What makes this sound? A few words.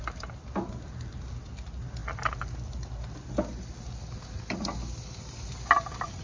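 oyster shells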